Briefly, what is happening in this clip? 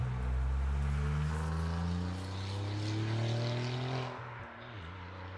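Alfa Romeo Giulia Quadrifoglio's twin-turbo V6 accelerating.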